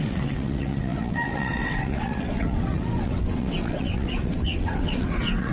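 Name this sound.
rooster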